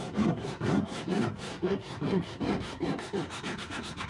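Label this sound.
chalk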